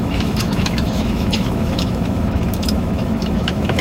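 Small plastic water bottle being twisted open and handled, giving scattered soft clicks and crinkles, with a sharper click near the end, over a steady low hum in a vehicle cabin.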